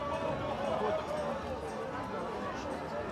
Kvarner, Kastav, Bela Nedeja, Traditional Fair
Traditional three-day fair honouring new wine mentioned as early as in the Codex of Kastav dated from 1400. Provision of versatile fair merchandise is accompanied by cultural and entertainment programme
Kastav, Croatia